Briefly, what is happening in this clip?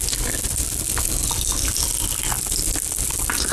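Close-miked wet mouth sounds of eating a jello popsicle: a dense run of sticky clicks and smacks as it is bitten and chewed.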